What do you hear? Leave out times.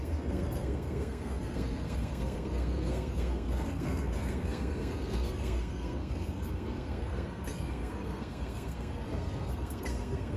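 Freight train's loaded flatcars rolling past close by: a steady rumble of steel wheels on rail, with scattered clicks as the wheels cross rail joints.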